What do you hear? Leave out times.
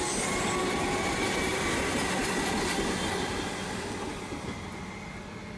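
Comeng electric suburban train accelerating past, its traction motors whining steadily upward in pitch over wheel-on-rail noise.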